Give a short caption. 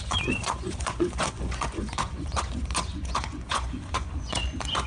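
Horse's hooves clip-clopping on asphalt as it is led at a walk in hand, with steady hoofbeats.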